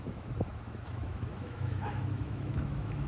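Outdoor ambience of a football pitch: a steady low rumble of road traffic and wind on the microphone, with a couple of sharp thuds of the ball being kicked and a faint shout about one and a half seconds in.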